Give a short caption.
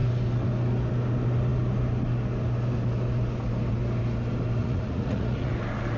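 Car driving along a road, heard from inside the cabin: a steady low engine hum with tyre and road noise.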